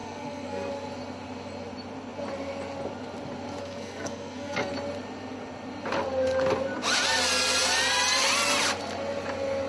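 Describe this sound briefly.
Volvo excavator's diesel engine and hydraulics running steadily while the Log Max 7000 harvester head grips a standing tree.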